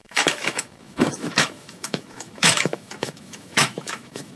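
Irregular light knocks and clatter of a metal walking frame being shuffled forward, a few quick clicks at a time with short gaps between.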